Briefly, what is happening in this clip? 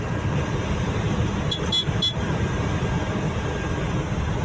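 Inside a pickup's cab at highway speed: a steady drone of engine, tyre and wind noise, strongest in the low end.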